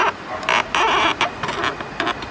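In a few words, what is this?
camera handling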